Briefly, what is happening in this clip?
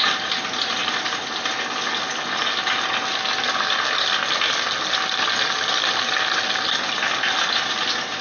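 Batter-coated banana pieces frying in hot oil in a deep fryer: a steady sizzle with scattered small crackles and a few sharper pops. A faint steady hum sits underneath.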